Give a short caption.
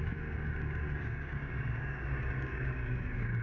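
BMW K1600GT police motorcycle riding through town, its engine running under wind noise.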